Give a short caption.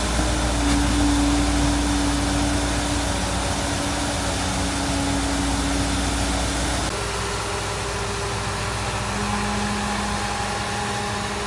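Diesel engines of a Caterpillar excavator and sand pump running steadily, over a hiss of sand-laden water gushing from a pipe onto a screen.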